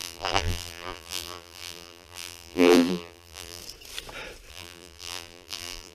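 Footsteps crunching through dry leaf litter on a woodland trail, with a single loud cough about three seconds in.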